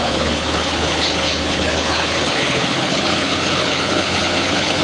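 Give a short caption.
Karosa B 961 articulated diesel bus.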